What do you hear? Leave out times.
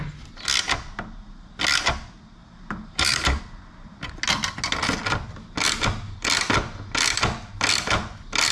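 Hand wrench working the nuts and bolts of an oil cooler mount on a small engine frame.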